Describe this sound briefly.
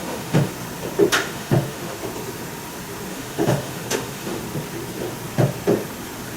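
Small plastic scoop tapping and pressing against a plastic candy-kit tray, about eight soft knocks at uneven intervals.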